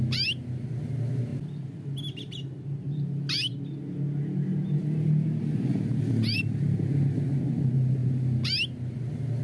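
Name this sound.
canary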